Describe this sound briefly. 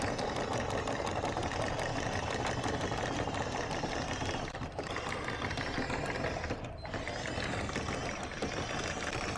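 Electric anchor windlass hauling the anchor chain aboard.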